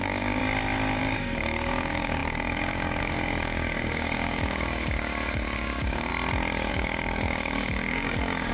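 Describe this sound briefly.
Yamaha Raptor 700 quad's single-cylinder four-stroke engine under way, its pitch rising and falling again and again as the throttle is opened and eased off.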